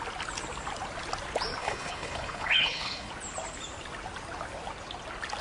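Creek ambience: a faint trickle of water with scattered short bird calls, the loudest a quick rising whistle a little under two and a half seconds in.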